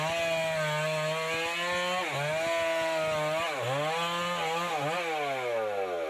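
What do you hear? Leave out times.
A Stihl MS 382 two-stroke chainsaw cutting through a mahogany log.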